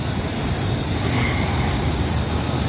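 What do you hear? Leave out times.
Street traffic: passing motor vehicles make a steady low rumble.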